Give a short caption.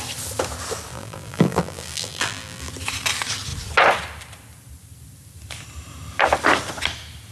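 Pages of a large bound book being turned and handled.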